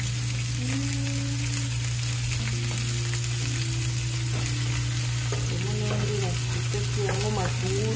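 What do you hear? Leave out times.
Sliced onion and green bell pepper sizzling steadily as they fry in a nonstick frying pan, stirred with a wooden spatula.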